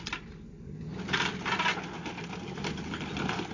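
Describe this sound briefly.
Pickup truck engine running.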